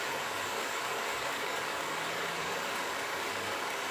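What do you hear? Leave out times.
Blowtorch flame hissing steadily against the hot end of a small Stirling engine.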